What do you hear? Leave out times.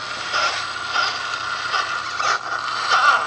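Cross RC UC6 6x6 scale truck's electric motor and gearbox whining steadily as it crawls, with scattered scrapes and creaks from the tyres and chassis on the ground.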